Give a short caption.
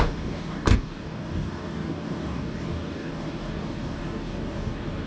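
Pickup truck engine running steadily.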